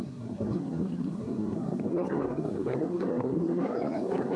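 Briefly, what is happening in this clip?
Wind buffeting the microphone in a steady, fairly loud rush with irregular knocks and flutters, and indistinct voices underneath.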